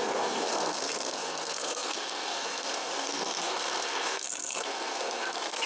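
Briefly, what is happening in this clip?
Skateboard rolling on rough pavement, the wheels rumbling and the board rattling, with several sharp clacks scattered through.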